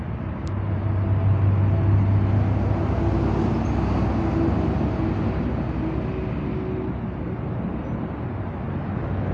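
Passing road traffic: a vehicle's engine hum swells about a second in and eases off after the middle, over a steady background noise.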